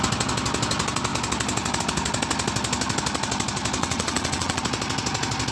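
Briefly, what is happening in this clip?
Fishing boat's inboard engine running steadily under way, a fast even pulsing, with wind and water rushing past the hull.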